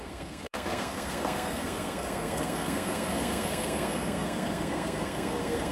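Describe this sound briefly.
Hydraulic demolition excavator working on a concrete building: a steady engine rumble with a faint high hydraulic whine, broken by sharp cracks and clatters as concrete is crushed and rubble falls.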